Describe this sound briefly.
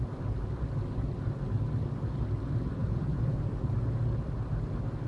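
Steady low rumble of background noise, uneven but continuous, with nothing else prominent.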